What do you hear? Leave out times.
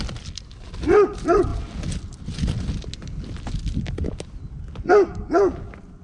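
A dog barking in short groups of two or three barks, several times over.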